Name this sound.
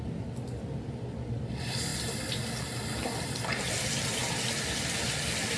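water tap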